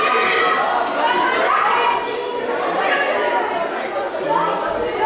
Coll!ège Twinger, rue Ovide, Strasbourg, France - School break in the Hall Collège Twinger, Strasbourg France
Recording of the morning school break in collège Twinger, Strasbourg, FRANCE.
Recorded with ZOOM H2 by the student.
LATI Program 2017